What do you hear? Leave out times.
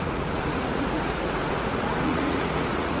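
Steady rushing noise aboard a moving river boat, with a low engine hum underneath.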